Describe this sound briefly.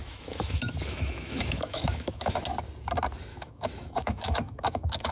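Irregular metallic clicking and clattering of hand tools working on the pedal-box bolts, in bursts with short pauses, with clothing brushing against the microphone.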